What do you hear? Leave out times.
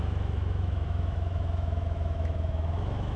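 Honda Activa 125 scooter's single-cylinder engine running while riding, with steady wind and road rumble.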